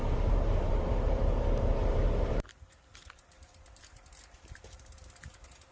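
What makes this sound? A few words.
rumble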